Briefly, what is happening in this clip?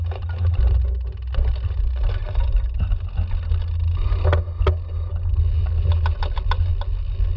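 Cyclocross bike ridden over sand, brick paving and grass, heard from a handlebar-mounted camera: a heavy steady rumble of wind and road vibration on the microphone, with frequent rattles and knocks from the bumps and tyre noise over the ground.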